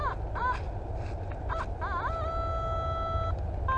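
Nokta Makro Simplex+ metal detector signalling a buried target as the coil passes over it. It gives a couple of short warbling chirps, then a rising warble into a steady high tone held for about a second that cuts off suddenly. The long signal sounds like a longish object.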